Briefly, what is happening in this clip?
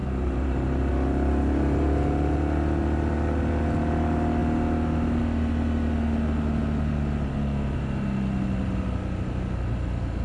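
BMW R1200GS boxer-twin engine running under way.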